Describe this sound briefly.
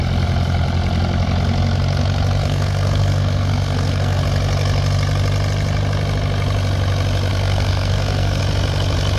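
Fordson Major diesel tractor engine running hard and steady under full load while dragging a weight-transfer sled on a tractor pull.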